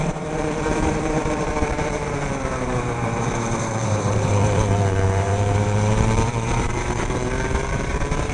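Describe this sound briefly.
Racing kart engine running on track, heard from the driver's helmet.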